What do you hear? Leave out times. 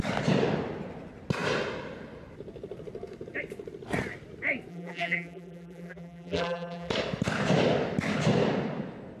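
Shotgun shots fired at driven pheasants, a dozen or more sharp reports spaced unevenly, some in quick pairs, each trailing off in a short echo.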